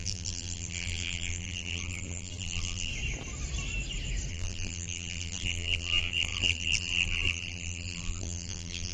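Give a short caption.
Small birds chirping and twittering over a steady low background rumble.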